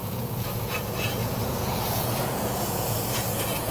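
Beef burger patties sizzling on a hot grill, a steady hiss, with a few faint clicks from buns being moved on the griddle.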